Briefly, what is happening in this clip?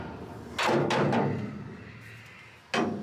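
A string of sharp metallic knocks and clanks, each ringing out and fading, from steel foot plates and tools striking the bare steel floor pan of a stripped car shell.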